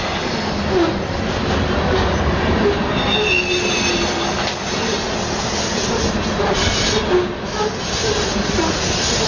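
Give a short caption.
Coal train's steel hopper cars rolling past: a continuous rumble of wheels on rail with repeated clacks over the rail joints and thin, high wheel squeal that comes and goes.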